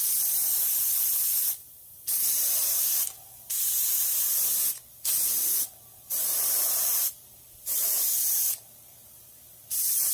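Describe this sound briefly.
An airbrush spraying Cerakote coating onto small metal hardware.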